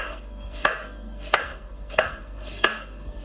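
Kitchen knife slicing a cucumber on a wooden chopping board: about six even cuts, one every two-thirds of a second or so, each ending in a sharp knock of the blade on the board.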